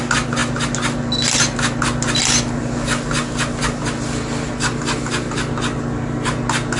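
A lemon being rubbed against a handheld citrus zester: a run of irregular small scraping clicks, with two louder ones about a second and a half and two seconds in.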